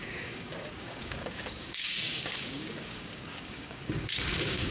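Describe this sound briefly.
Bamboo shinai tapping and clacking against each other as two kendo fighters probe for an opening.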